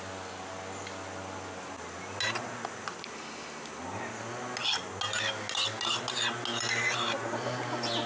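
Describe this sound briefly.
A metal spoon clicks and taps against a sauce bowl and a metal pizza pan in a quick run of sharp knocks, as tomato sauce is spooned onto dough.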